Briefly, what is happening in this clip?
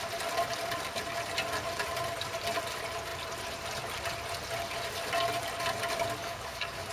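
Rain pattering on a car windshield: a steady hiss of water with many small, irregular taps of drops, over a faint steady hum.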